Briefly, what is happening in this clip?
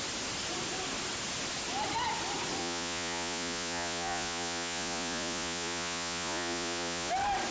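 Heavy rain falling, a loud steady hiss, with people's voices shouting over it now and then.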